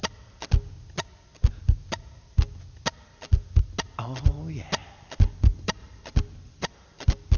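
Sharp knocks, each with a low thump, at an uneven rate of about two to three a second over a steady low hum. About four seconds in there is a brief low voice-like hum that rises and falls.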